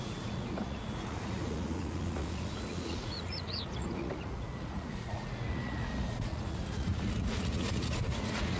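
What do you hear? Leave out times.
Electric RC model warbird, a ROC Hobby F2G Super Corsair, coming in to land: a faint motor and propeller whine falling in pitch.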